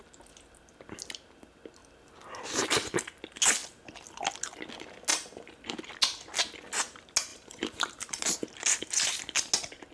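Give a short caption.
Close-up eating of tilapia fish in pepper soup by hand: wet mouth sounds of biting and chewing.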